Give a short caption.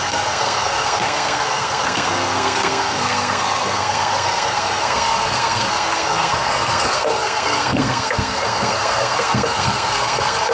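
Water running steadily from a tap, with scattered knocks and clinks.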